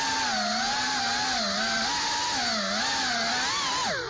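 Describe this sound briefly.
FPV quadcopter's brushless motors and propellers buzzing, the pitch rising and falling with the throttle.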